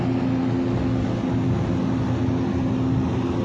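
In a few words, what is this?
motor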